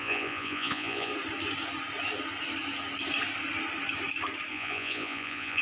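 Cooking oil heating in an aluminium wok with a steady hiss and faint crackle, while a wooden spatula spreads it, making light scrapes and clicks against the pan.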